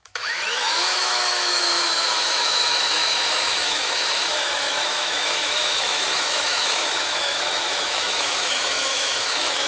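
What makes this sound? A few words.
chainsaw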